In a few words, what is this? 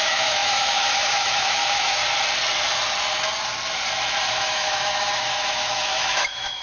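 toy fire engine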